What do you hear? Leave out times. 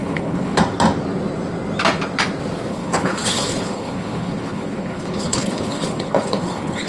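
Water at a rolling boil in a stainless steel pot, a steady bubbling hiss. Over it come scattered sharp metallic clinks and taps as spaghetti is put in and worked around with tongs against the pot.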